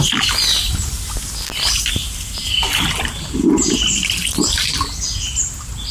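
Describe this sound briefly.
Hand paddle dipping and splashing in canal water from a small wooden boat being rowed, with a few sharp knocks and birds chirping in the background.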